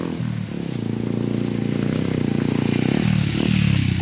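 Motorcycle engines running and getting louder as the bikes come up close, with a deeper vehicle engine under them.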